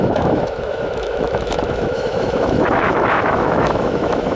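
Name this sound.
wind noise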